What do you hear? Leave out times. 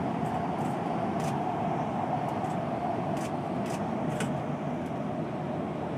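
Gautrain Bombardier Electrostar electric train running through a tunnel, heard from inside the driver's cab: a steady rumble and hiss of the moving train.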